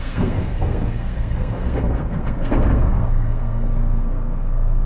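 Interior running sound of a Tobu 10030 series electric train car: a steady low rumble, with a rush of noise setting in just after the start. A run of sharp clacks comes about two seconds in, and the loudest clack near three seconds.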